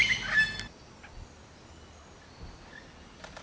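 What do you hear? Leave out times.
Buff-rumped warbler singing close by.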